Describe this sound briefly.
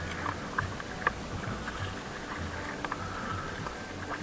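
Paddle strokes splashing and water lapping against the hull of a small paddled boat on choppy water. The sound is a steady wash with frequent small irregular splashes.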